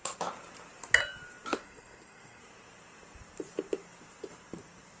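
Scattered clinks and knocks of kitchen utensils and dishes, about eight over a few seconds. One clink about one and a half seconds in rings briefly, like a struck bowl.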